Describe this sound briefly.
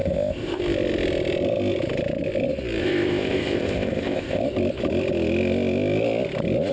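Dirt bike engine revving up and dropping back over and over as the rider works the throttle through tight woods.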